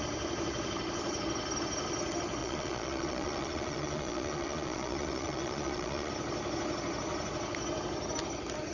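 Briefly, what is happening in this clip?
An engine idling steadily, an even low drone that does not change.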